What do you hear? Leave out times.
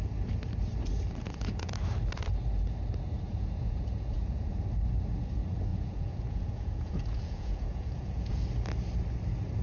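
Steady low rumble of a rear-wheel-drive Dodge car driving on a snow-covered road, heard from inside the cabin: engine and tyres on packed snow.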